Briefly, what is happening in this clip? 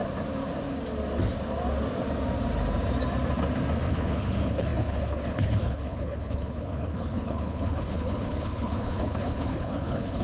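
Shantui DH17 C2 bulldozer's diesel engine running steadily under load as it pushes dirt.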